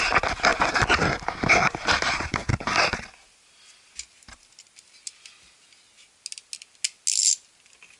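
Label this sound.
ratchet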